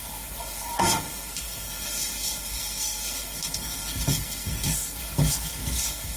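A single sharp knock about half a second in, then soft, irregular thumps and rustling as a hand mixes flour and water in a stainless steel bowl on a wooden board.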